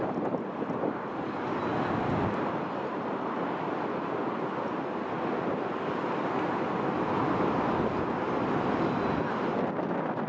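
Boeing 777's twin jet engines at takeoff thrust during the takeoff roll and lift-off: a steady, rushing jet noise that swells slightly in the second half. Wind buffets the microphone throughout.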